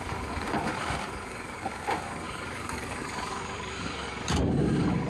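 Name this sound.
car engine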